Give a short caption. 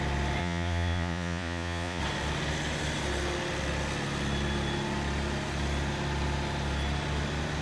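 Yanmar VIO55 mini excavator's diesel engine running steadily.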